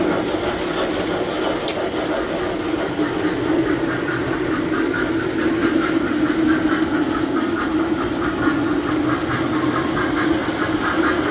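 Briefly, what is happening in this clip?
Tinplate model trains running on three-rail track.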